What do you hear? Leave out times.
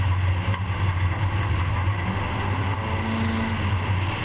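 Nissan 240SX rally car's engine running hard on a gravel stage, heard from inside the cabin, its note rising and falling with throttle over steady tyre and road noise.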